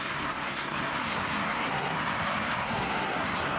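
Steady road vehicle and traffic noise, with a faint high-pitched whine that comes and goes.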